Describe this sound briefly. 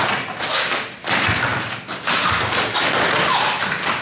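Bare feet stepping, shuffling and pivoting on gym mats.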